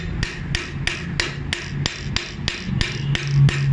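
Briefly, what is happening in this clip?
Hand tools on the metal parts of a Toyota 1HZ diesel injection pump during repair: scattered knocks and clinks.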